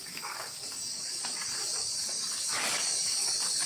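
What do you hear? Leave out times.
Steady high-pitched drone of forest insects.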